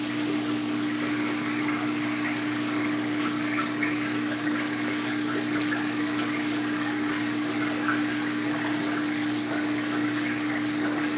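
Saltwater reef aquarium running: a steady rush of circulating water from the tank's filtration, with the constant hum of its pump underneath.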